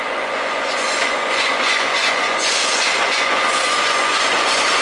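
Container flat wagons rolling through a freight yard in a shunting move: a steady high wheel squeal, with irregular clacks of wheels over rail joints from about one and a half seconds in.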